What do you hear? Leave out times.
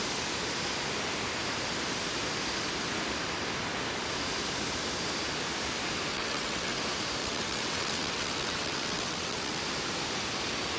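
Jaguaribe River rushing fast through flooded brush below an overflowing dam spillway.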